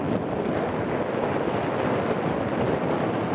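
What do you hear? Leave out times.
Wind rushing over the camera microphone of a tandem paraglider in flight: a steady, even buffeting rush of air.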